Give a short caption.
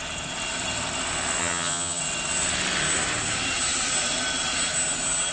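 Scale Aérospatiale SA 315B Lama RC helicopter in low flight: a steady, high turbine whine from its onboard sound module over the noise of the rotor blades.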